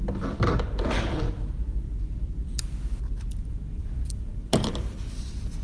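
Close handling noise: rustling against the microphone about half a second in, then two sharp small clicks about two seconds apart.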